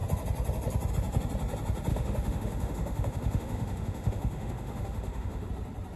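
Miniature steam train passing: the locomotive running and its open passenger cars rolling on the rails, a dense low rumble that eases slightly toward the end.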